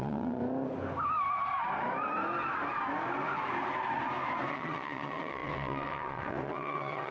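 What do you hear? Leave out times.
Infiniti G35 sedan drifting.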